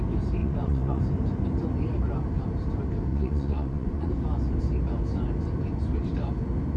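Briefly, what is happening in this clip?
Cabin noise of a Boeing 737-800 on the landing rollout and taxi.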